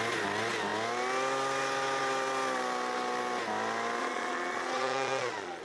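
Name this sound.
leaf blower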